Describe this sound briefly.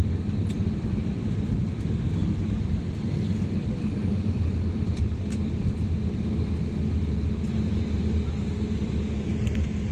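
Steady low rumble inside a jet airliner's cabin as it rolls out after landing and slows onto the taxiway: the wing-mounted turbofan engines running and the undercarriage rolling on the runway, heard from a window seat over the wing.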